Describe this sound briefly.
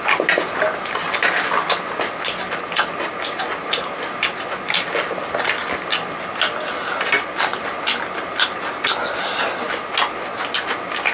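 Close-up chewing of pani puri: crisp fried puri shells crunching and crackling in the mouth as many short clicks.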